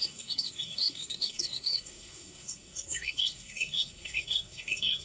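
White-rumped shama (murai batu) giving its agitated chattering 'kretekan' call: a fast run of high chirps for about two seconds, a short lull, then a looser string of sharp chirps.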